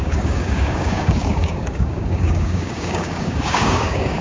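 Wind buffeting the microphone as a steady low rumble over an even rush of outdoor noise, with a brief louder gust of hiss shortly before the end.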